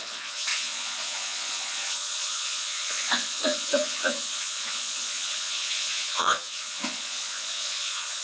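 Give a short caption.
Bathroom tap running steadily into a sink while foam is rinsed off a face, with a few louder splashes.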